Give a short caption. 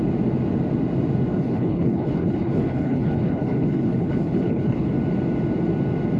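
Steady cabin noise of a jet airliner in flight, heard from a window seat over the wing: the jet engines' rumble and the rush of airflow, with a faint steady high whine above it.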